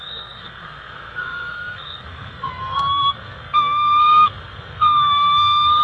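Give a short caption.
Bald eagles calling at the nest over a steady hiss.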